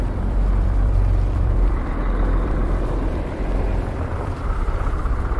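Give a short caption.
Outdoor snowstorm ambience: wind on the microphone makes a steady, uneven low rumble over a hiss of outdoor noise.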